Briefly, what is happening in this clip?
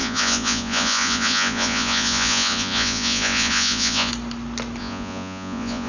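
Candy wrapper being crinkled and torn open by hand.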